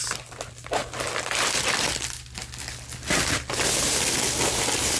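Crinkly plastic packaging rustling in several short, irregular bursts as snack packs are handled.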